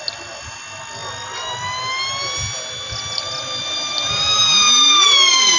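High-pitched whine of a homemade flying-wing RC plane's 2205 brushless motor and 5-inch propeller at high speed, growing louder and slightly higher as it closes in. It passes close by about five seconds in, where the whine drops in pitch as it goes away.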